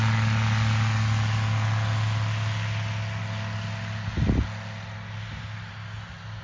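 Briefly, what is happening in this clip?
Light single-engine propeller aircraft taking off.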